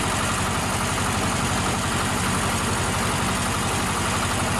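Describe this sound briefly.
Władimirec T-25 tractor's two-cylinder air-cooled diesel engine running steadily in gear as the tractor drives, heard close up from the open, cabless driver's seat.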